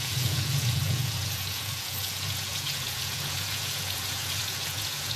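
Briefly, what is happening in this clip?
Marinated chicken pieces sizzling steadily in hot ghee and oil in a frying pan, with a low hum underneath.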